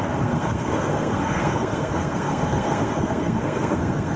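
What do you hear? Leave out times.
Motorcycle riding at a steady speed: a constant rush of wind on the microphone mixed with engine and road noise.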